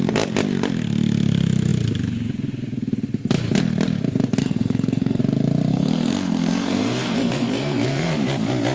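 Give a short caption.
Yamaha YFZ450 sport quad's single-cylinder four-stroke engine being ridden hard, its pitch rising and falling again and again with throttle and gear changes. Scattered sharp clicks and knocks throughout.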